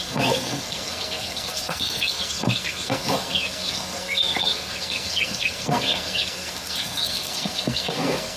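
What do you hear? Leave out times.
Small birds chirping busily, with irregular sharp ticks and pops from an embroidery needle piercing hooped fabric as the thread is drawn through. A faint steady hum sits underneath.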